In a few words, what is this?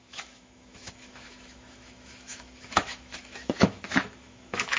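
card pack wrapper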